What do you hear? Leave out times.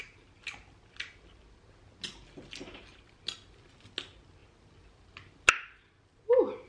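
Scattered small clicks and crackles from handling a crispy, breaded deep-fried king crab leg, mixed with mouth sounds.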